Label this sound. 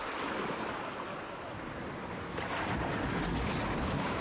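ocean waves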